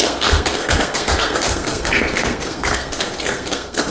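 A small group applauding: many quick overlapping hand claps that thin out near the end.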